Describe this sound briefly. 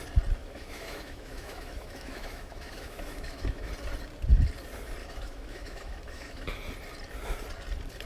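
Off-road vehicle rolling over a rough trail, its body and parts rattling steadily, with a few heavy low thumps from bumps.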